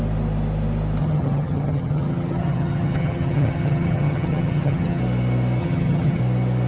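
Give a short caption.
Engine of a small ride-on manure scraper running steadily as it is driven along a barn alley scraping manure. Its pitch dips and recovers a few times.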